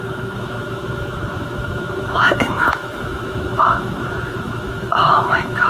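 A person whispering a few short words, about halfway through and again near the end, over a faint steady hum.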